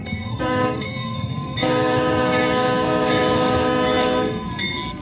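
Diesel passenger locomotive's horn sounding a short blast, then a long one, over the low rumble of the passing train.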